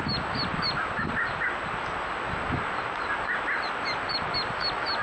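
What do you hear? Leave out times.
Ducks calling: a hen duck quacking repeatedly, with runs of short, high, quick peeps from the ducklings at the tree-hole nest. The hen's calling is the signal that draws the ducklings out to jump.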